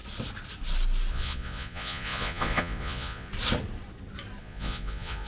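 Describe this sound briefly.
Silicone pastry brush rubbing and dabbing glaze onto risen bread dough in metal loaf tins, a soft repeated brushing with scattered light taps and a few sharper clicks.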